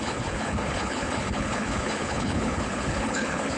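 Steady low rumbling background noise with a rough, rattling texture.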